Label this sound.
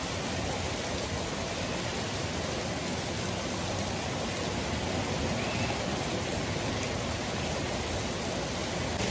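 rain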